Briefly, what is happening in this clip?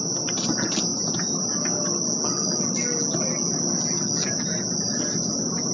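Crickets trilling steadily in the background, with scattered light taps.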